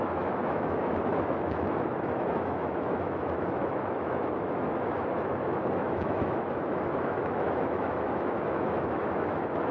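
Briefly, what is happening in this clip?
Wind buffeting the microphone of a bicycle-mounted camera on a fast road descent at about 32 to 40 mph.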